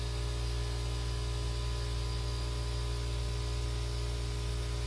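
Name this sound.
hum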